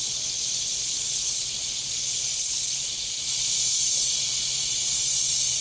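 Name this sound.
cicada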